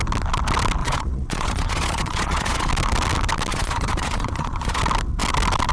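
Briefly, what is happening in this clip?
Loud, steady rushing noise of a mountain bike descending a rough, stony dirt track: wind buffeting the microphone mixed with the rattle of riding over the stones.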